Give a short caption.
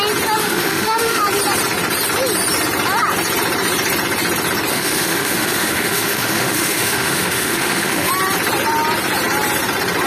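A farm tractor's diesel engine running steadily while the tractor is driven.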